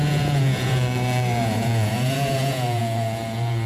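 Stihl 088 chainsaw's two-stroke engine running at high revs, driving the 3D-printed propeller of a mini longtail boat. About halfway through, its pitch dips briefly, then comes back up.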